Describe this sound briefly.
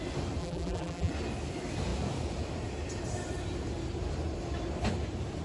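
Freight train of autorack cars rolling through a grade crossing: a continuous loud rumble of steel wheels on rail.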